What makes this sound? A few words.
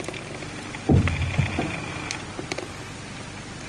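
wood fire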